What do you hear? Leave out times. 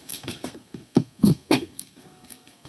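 Butter knife digging and twisting into cardboard: an irregular run of faint crunching scrapes and pokes.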